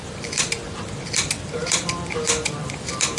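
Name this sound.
scissors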